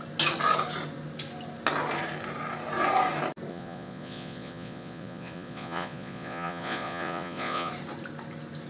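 Steel ladle stirring watery rice in an aluminium pressure cooker pot, scraping and knocking against the pot now and then, with one sharper clink about three seconds in.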